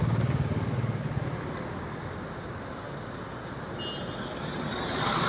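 Street traffic noise: motor vehicles running past. It is louder at the start, eases off, then swells again near the end.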